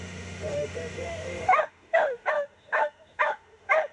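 Radio receiver hiss and hum with a faint distant voice, cut off suddenly a little under two seconds in; then a dog barks six times in quick succession, about two barks a second.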